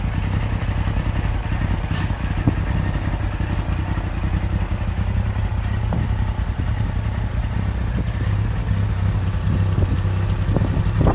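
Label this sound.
motorcycle engine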